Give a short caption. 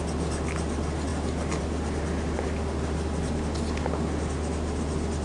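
Pencil scratching on paper in short shading strokes, with a few light ticks.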